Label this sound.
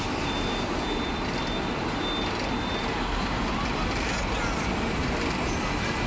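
tram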